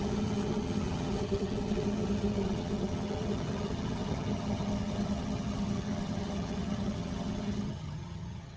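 Diesel tractor engines, a Sonalika Tiger 55 4WD and a Massey Ferguson 9500, running hard under load while the two hitched tractors pull against each other in a tug-of-war: a loud, steady drone with a fast low pulse. About seven and a half seconds in, the engine note drops away and the sound goes quieter.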